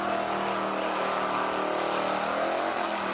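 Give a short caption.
Mud-racing truck's engine at high revs.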